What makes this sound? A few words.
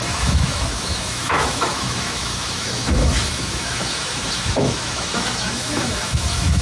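outdoor ambience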